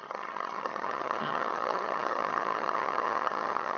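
Audience applauding, swelling over the first second or so and then holding steady.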